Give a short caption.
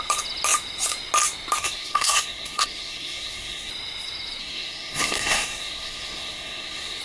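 Steady chorus of crickets chirring, with scattered clinks and taps of stainless steel bowls, utensils and a metal tray as food is arranged.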